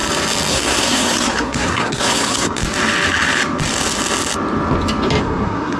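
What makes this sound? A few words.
welder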